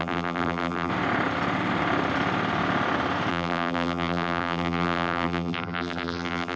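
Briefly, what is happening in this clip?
Small gasoline engine running loud and steady, driving a cassava grater that grinds peeled cassava into pulp.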